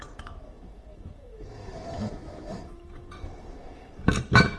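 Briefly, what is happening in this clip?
Small metal clicks and clinks of bolts and a hex key being worked on a brake rotor and wheel hub.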